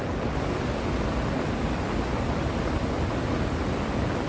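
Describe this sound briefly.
Heavy rain pouring steadily, a dense even hiss of drops hitting the ground and surfaces.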